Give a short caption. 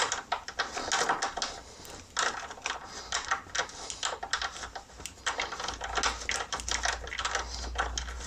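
Irregular metallic clicking of a socket ratchet and bolts as the caliper mounting bolts of a Brembo front brake caliper are run in.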